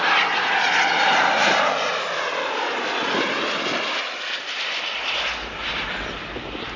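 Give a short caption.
Jet aircraft on landing approach passing low overhead one after another: an Airbus A319, a Bombardier Learjet.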